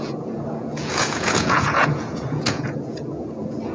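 Thin Bible pages being turned by hand: several soft paper rustles, the clearest between one and two seconds in.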